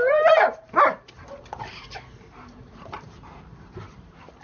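Rhodesian ridgeback vocalizing: a drawn-out call that rises in pitch, then one short sharp call about a second in. Only faint scattered clicks follow.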